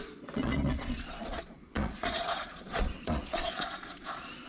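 Chinois and its pusher at work straining pepper mash: a series of sharp knocks and clinks, roughly one a second, with scraping between as the pusher works against the sieve.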